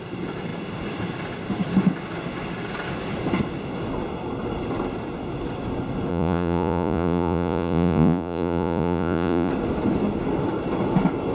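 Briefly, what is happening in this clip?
Sylt Shuttle double-deck car-carrier train rolling along the track, with a steady running rumble and scattered wheel clacks over rail joints.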